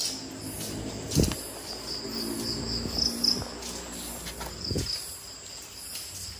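Crickets chirping steadily, with a cat's low, even purr underneath that fades out about four seconds in, and a few soft thumps.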